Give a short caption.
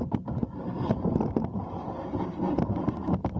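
Handling noise from a telescoping camera pole being raised and swung: a dense, uneven rumble with many sharp clicks, knocks and scrapes.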